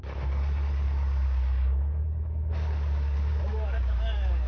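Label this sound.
vehicle engine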